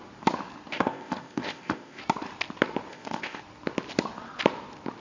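A quick, irregular series of sharp clicks or taps, about three a second, some with a brief ring, over a faint background hiss.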